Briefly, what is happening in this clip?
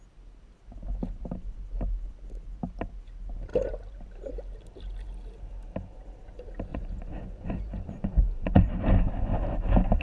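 Water sloshing and knocking around an underwater camera, with a steady low rumble and many sharp knocks.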